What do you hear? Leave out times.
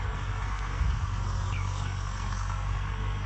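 Farm tractor engine running steadily under load as it pulls a tillage implement through dry soil, a continuous low hum.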